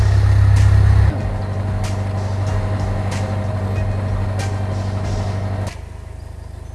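A narrowboat's diesel engine running steadily while cruising along the canal. It is louder inside a brick tunnel at first, then drops in level about a second in and again near the end.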